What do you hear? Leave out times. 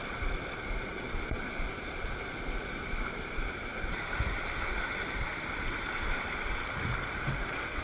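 Fast mountain stream rushing over boulders, a steady full water noise. A few sharp clicks and knocks stand out at scattered moments.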